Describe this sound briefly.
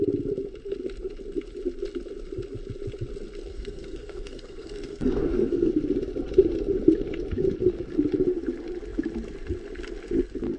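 Water slapping and splashing around a camera at the sea surface.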